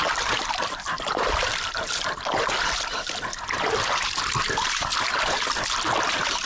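Irregular splashing and trickling of shallow water at a water hole, with sounds from a dog mixed in.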